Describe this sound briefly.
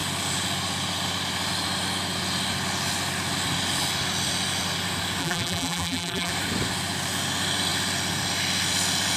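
Truck-mounted water well drilling rig running with a steady engine drone, and a few brief knocks now and then.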